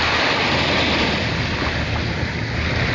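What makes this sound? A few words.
ocean waves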